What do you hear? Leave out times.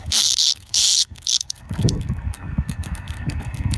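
Periodical cicada held in the hand giving buzzing distress squawks in short bursts.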